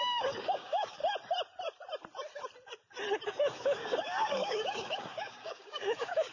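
A person laughing hard and without let-up, a quick string of high "ha" sounds about four a second, breaking off briefly about three seconds in.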